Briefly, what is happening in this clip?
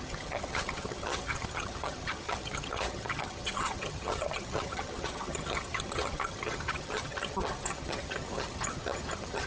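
Close-miked chewing of japchae glass noodles and vegetables, with many small wet mouth clicks.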